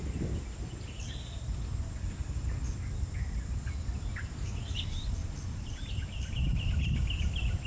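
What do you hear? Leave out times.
Wild birds chirping and calling.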